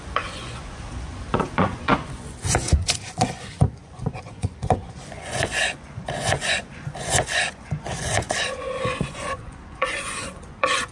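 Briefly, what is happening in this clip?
Kitchen knife chopping tomatoes and fresh herbs on a wooden cutting board, in runs of quick sharp strokes.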